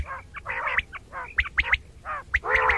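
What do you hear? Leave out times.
Quail giving its 'wong wong' call.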